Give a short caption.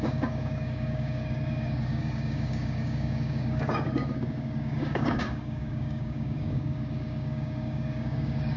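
A heavy engine idling steadily, with a handful of sharp knocks scattered over it.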